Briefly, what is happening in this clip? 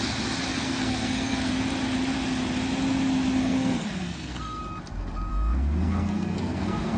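Heavy diesel engine running, its revs dropping and picking back up a few times.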